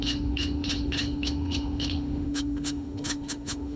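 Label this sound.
pastel scraping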